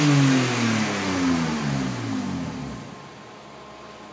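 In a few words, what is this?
car exhaust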